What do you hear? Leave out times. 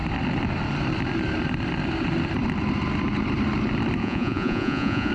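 Oval-track race car engine heard from the car's onboard camera, running hard at full race pace.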